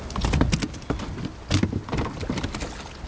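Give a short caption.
Steady rain falling.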